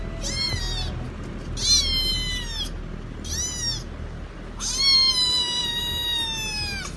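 Young tabby kitten meowing four times, high-pitched, each meow sliding down in pitch at its end; the last, about five seconds in, is the longest.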